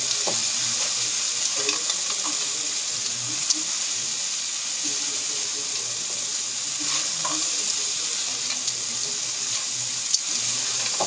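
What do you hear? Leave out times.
Diced tempe and roasted peanuts sizzling in sambal in a wok while a spatula stirs and scrapes through them, with small clicks of the spatula against the pan.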